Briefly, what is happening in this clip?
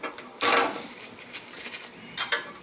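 Irregular light clicks, taps and clinks of pressed-steel toy parts handled with gloved hands, as the boom of a restored Tonka mobile crane is fitted to the crane body and pinned in place.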